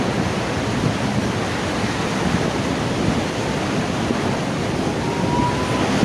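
Heavy thunderstorm rain and wind beating on a tent's fabric and mesh window, a steady dense hiss.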